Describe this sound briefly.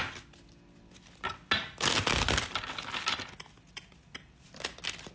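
Tarot cards being handled and shuffled: a few sharp snaps and clicks.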